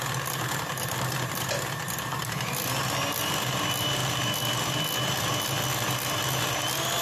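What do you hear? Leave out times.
Electric hand mixer running, its beaters whisking egg, sugar and oil into a batter.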